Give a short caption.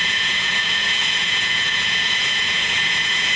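Jet engines of a formation of F-16 fighters taxiing, a steady loud high-pitched whine over a rushing noise.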